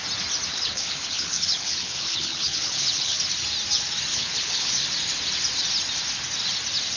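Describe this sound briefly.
A chorus of many small birds chirping continuously in the trees.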